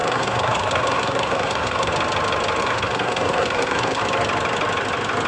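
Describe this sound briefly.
2008 Mitsubishi Strada Triton GLS four-cylinder diesel idling roughly with a rapid tak-tak-tak knock. The knock goes on while the injectors are unplugged one at a time, still present with injector No. 2 cut out; the mechanic suspects injector No. 1 is at fault.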